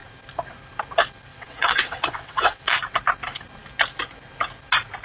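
Computer keyboard being typed on: irregular runs of key clicks, starting about half a second in.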